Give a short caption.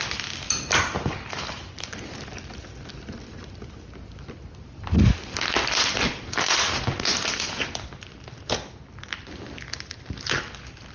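Handfuls of glossy slime mixed with clay, foam and plastic beads being squeezed, stretched and folded, giving irregular bursts of sticky crackling with a few sharp snaps and quiet gaps between.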